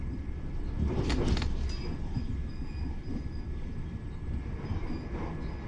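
Southern Class 377 Electrostar electric multiple unit heard from inside the carriage, running at speed: a steady rumble of wheels and traction, with a brief louder rush about a second in.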